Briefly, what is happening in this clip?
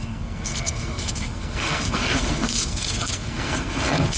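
Scattered metallic clicks, clinks and knocks as a stretch-fit drive belt is worked onto a GM vacuum pump pulley with a clip-on belt installer tool.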